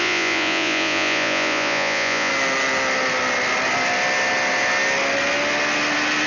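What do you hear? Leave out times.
Racing sportbike engine running hard at high revs, its pitch rising and falling smoothly and steadily.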